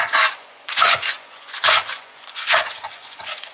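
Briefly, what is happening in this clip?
Chef's knife cutting napa cabbage and bok choy on an end-grain wooden cutting board.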